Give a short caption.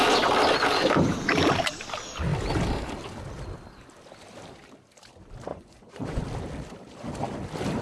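Water splashing as a largemouth bass is lowered into the lake and let go over the side of a rowboat.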